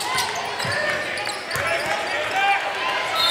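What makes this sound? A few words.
basketball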